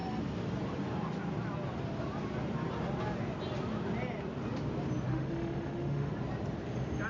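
Busy street ambience: steady road traffic with buses and cars running, under the voices and chatter of people close by.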